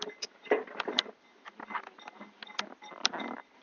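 Handling noise: a scatter of short clicks and knocks with brief rustling, as kitchen items and the camera are moved about.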